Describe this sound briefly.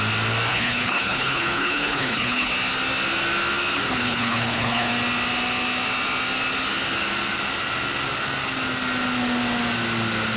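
Lola T496 race car's engine, heard from on board at racing speed. The note is loud and steady, and its pitch drops and climbs again several times as the car lifts and accelerates through the bends.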